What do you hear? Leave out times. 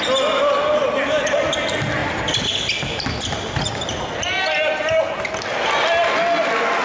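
Live basketball play on a hardwood court in a large arena: a ball being dribbled, sneakers squeaking in short chirps, and players' voices and crowd chatter echoing through the hall.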